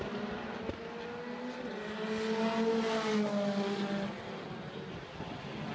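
Racing car engine at high revs passing the trackside, its note rising as it approaches, loudest about three seconds in, then dropping away as it goes past. A single knock sounds just under a second in.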